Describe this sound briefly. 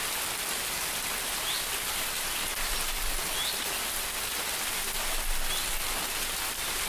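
Steady rain falling.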